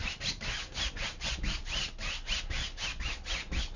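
Large bristle paintbrush scrubbing rapidly back and forth across a wet oil-painted canvas, about four or five scratchy strokes a second, blending two colours of paint together.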